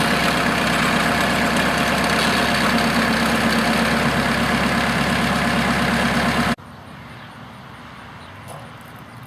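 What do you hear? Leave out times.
Compact tractor's diesel engine running steadily at idle.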